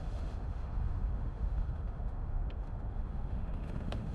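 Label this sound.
ambient noise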